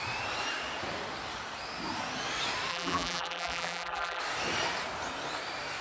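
Several electric 1/10-scale 2WD off-road RC buggies racing: high motor whines rising and falling as they speed up and slow down, over a steady hiss of tyres on the carpet track.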